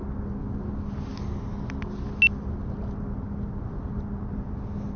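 A motor's steady hum with a constant low tone, most likely the boat's own motor running, and a single short high beep about two seconds in.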